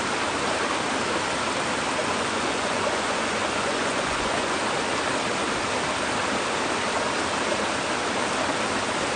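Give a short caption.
Steady, even rushing of water.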